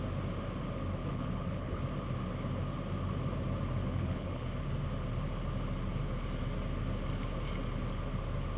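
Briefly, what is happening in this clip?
Off-road 4x4 engine running with a steady low drone as the truck drives through a shallow river crossing.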